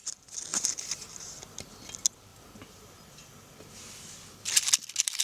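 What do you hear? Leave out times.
Dry crackling and rustling close to the microphone.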